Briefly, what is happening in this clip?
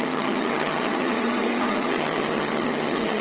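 Tractor engine running steadily, powering a trailed grape harvester as the harvester's elevator arms are raised.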